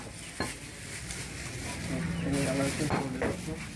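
A heavy cleaver chopping goat leg meat on a round wooden log block: four sharp chops, two about half a second apart at the start and two more close together near the end.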